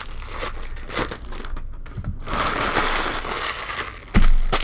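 Foil trading-card pack crinkling and rustling as it is torn open and handled, busiest in the second half, with a sharp thump about four seconds in.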